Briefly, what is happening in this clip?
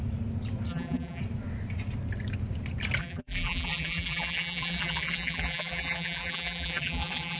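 Tap water running and splashing over hands rinsing cut hilsa fish pieces in an aluminium basin.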